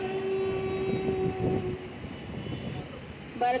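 Conch shell (shankha) blown in a long, steady horn-like note that fades out about two seconds in.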